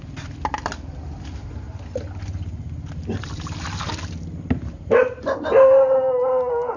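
Water poured from a plastic bag splashes into a metal bowl about three seconds in. Then a dog gives one long whine lasting about two seconds, the loudest sound.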